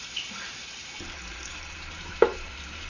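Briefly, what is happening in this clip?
Bathroom sink tap running while water is splashed on a face.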